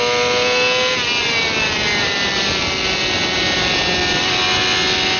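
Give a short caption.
Sport motorcycle engine running hard on track, heard from an onboard camera over steady wind rush.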